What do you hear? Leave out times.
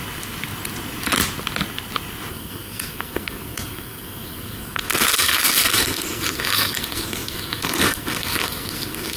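Intermittent crinkling and rustling with a few sharp clicks: a new starter grip handle and its packaging being handled while it is fitted to a lawn mower's recoil pull cord.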